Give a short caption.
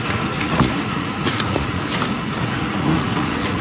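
H0-scale model train (an electric locomotive with coaches) running past on the track.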